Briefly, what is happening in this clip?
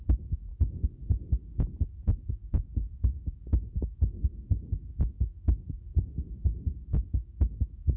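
A person's heart beating, close up.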